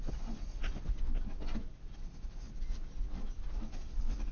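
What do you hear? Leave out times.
Small tubing cutter being turned around a copper water supply pipe, its wheel scraping and ticking in short, uneven strokes as it scores the pipe.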